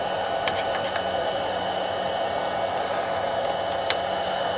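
Hot air gun blowing with a steady hiss, with a few light clicks as a metal prying tool works at the glued seam of a plastic power-supply case.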